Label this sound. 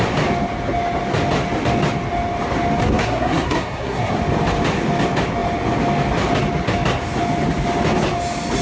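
train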